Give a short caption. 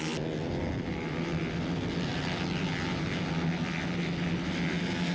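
Several racing kart engines buzzing as the karts lap a dirt track, their pitch rising and falling as they accelerate and pass.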